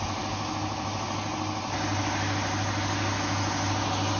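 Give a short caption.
Piston air compressor running steadily under the hiss of a compressed-air paint spray gun.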